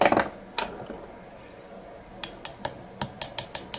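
Light taps on a 3/32-inch pin punch, driving a pin out of a Springfield XD pistol frame: a few scattered taps in the first second, then a quick, even run of about five taps a second from about halfway through.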